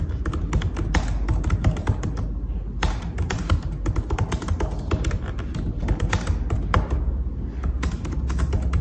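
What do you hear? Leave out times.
Fingers typing on a laptop keyboard: quick, irregular key clicks over a low steady hum.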